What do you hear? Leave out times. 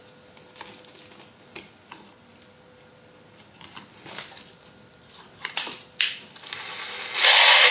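Small clicks and taps of wires being handled against a Makita 9.6V cordless impact driver's battery terminals.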